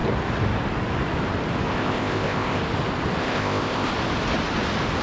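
Surf breaking and washing through the shallows, a steady rush of white water, with wind buffeting the microphone.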